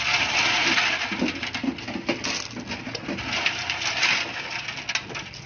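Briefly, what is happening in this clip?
Small river clam shells rattling and clicking against one another in a plastic basket.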